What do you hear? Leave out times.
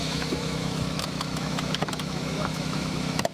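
The small engine of a hydraulic rescue-tool power unit running steadily.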